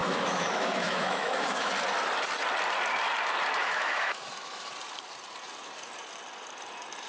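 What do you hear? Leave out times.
Small live steam locomotive running past on a garden-railway track, its running gear growing louder as it nears.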